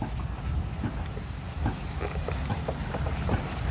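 A handheld whiteboard duster rubbed over a whiteboard to wipe off marker writing, a steady rubbing broken by many short scrapes.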